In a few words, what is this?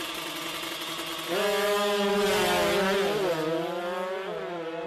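motorcycle engine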